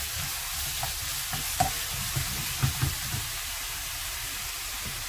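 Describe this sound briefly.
Oyster mushrooms sizzling steadily in hot oil in a nonstick wok while a wooden spatula stirs and tosses them.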